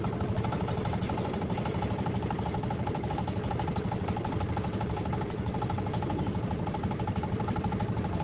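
Engine of a motorized bangka running steadily under way, with a fast even pulse.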